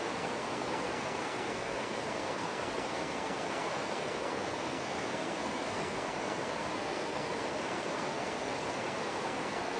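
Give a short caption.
River rapids: fast water rushing over rocks in a steady, even noise that never lets up.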